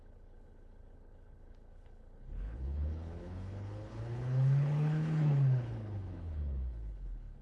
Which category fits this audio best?
Sound effects > Vehicles